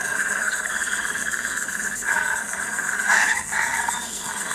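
Steady chirring of insects, with one sharp click shortly after the start. Near the middle and again around three and a half seconds in come a few short sounds from the wolf-masked figure drinking from a beer can.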